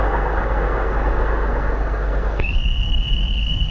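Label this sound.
whistle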